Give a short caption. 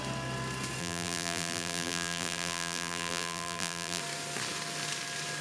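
Forestry mulcher at work: its engine runs steadily under load while the mulching head grinds through brush and wood. There is a dense rush of chipping noise with scattered sharp cracks.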